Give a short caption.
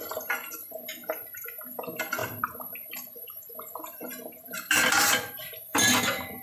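Fish pieces being put into simmering masala gravy in a steel kadai: soft wet plops and bubbling of the curry, with scattered small clicks over a faint steady hum.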